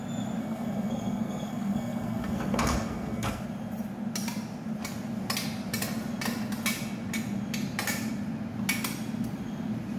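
Metal pans and spoon knocking and scraping as fried nuts and ghee are tipped from a small pan into a steel pot of boondi: a run of sharp knocks, about one or two a second, from about three seconds in, over a steady low hum.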